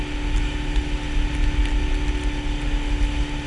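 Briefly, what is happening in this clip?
A boat's motor running at a steady speed, a constant hum over a rumbling low end.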